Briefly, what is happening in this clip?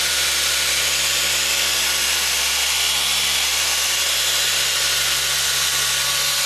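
Rotary polisher running steadily while compounding car paint.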